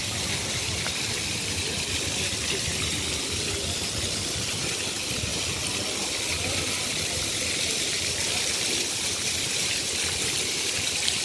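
Small ground-level fountain jets splashing steadily onto the paving, an even hiss of falling water over a low steady rumble.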